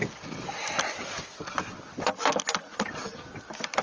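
Close handling noise of a hand gripping and moving a camera: rubbing and scraping against the body and microphone, with a quick cluster of sharp knocks a little past halfway.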